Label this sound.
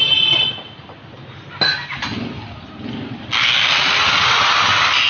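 angle grinder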